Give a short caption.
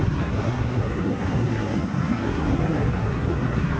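Honda Hornet 600's inline-four engine running at a steady highway cruise under heavy wind rush.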